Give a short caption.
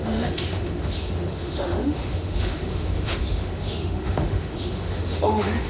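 Garden ambience: birds chirping over a steady low background hum, with scattered short clicks and light knocks.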